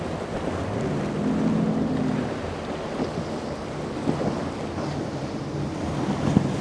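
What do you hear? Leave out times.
Outboard engines on center-console boats running at speed through choppy inlet water.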